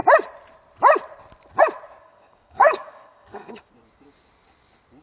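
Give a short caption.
Belgian Malinois barking at a helper in a bite suit while guarding him in protection training.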